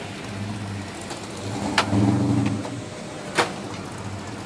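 A car engine running nearby, its low hum swelling louder about two seconds in, with a few sharp clicks or knocks: one at the start, one about two seconds in and one near the end.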